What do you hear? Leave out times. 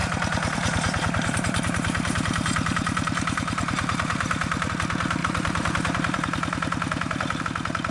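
Quick Impala two-wheel walk-behind tractor's single-cylinder diesel engine running steadily with a fast, even beat while the tractor works under load.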